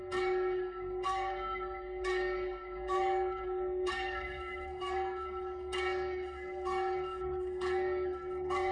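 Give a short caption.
A small 230 kg church bell swinging and ringing.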